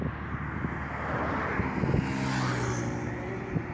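Highway traffic: a motor vehicle passes close by, its engine and tyre noise swelling to a peak just past halfway and then fading.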